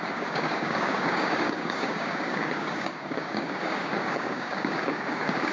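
Many fireworks and firecrackers going off at once in the distance, merging into a continuous crackling wash of pops with a few sharper bangs standing out.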